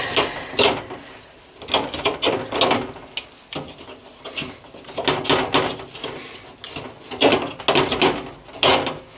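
Plastic clips being unhooked from a pegboard: clusters of short clicks and rattles, a handful every second or so.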